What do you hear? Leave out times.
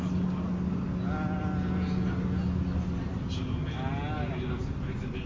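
City bus engine running steadily as the bus drives, heard from inside the passenger cabin.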